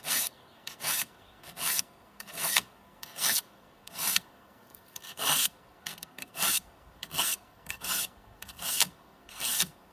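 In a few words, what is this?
saw file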